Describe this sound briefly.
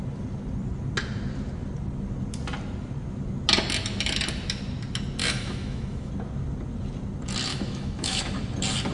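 Ratcheting wrench clicking on a mower deck spindle pulley nut.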